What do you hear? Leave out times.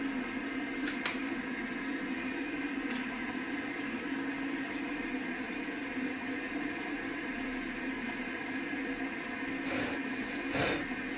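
Water from a bathroom tap running steadily into a sink, with a few brief knocks and clatters at the basin.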